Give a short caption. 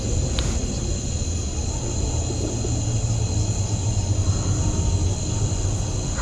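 Steady high-pitched chorus of night insects, crickets trilling without a break, over a low steady rumble, with a few faint brief sounds in between.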